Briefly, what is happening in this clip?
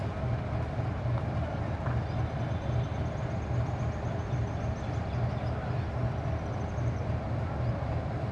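Diesel locomotive engine running steadily, a low continuous rumble.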